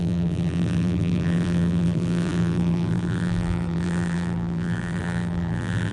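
Steady low engine hum, with a soft hiss repeating about twice a second over it.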